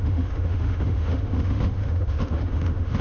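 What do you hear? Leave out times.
Steady low rumble of an eBike riding over a mown grass trail, with small rattles and clicks scattered throughout.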